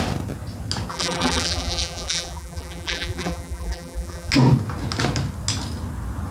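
Small metallic clicks and snips of side cutters working the tabbed piston-pin circlips of a two-stroke engine piston: a handful of sharp ticks, the loudest about four and a half seconds in, after a brief rustle at the start.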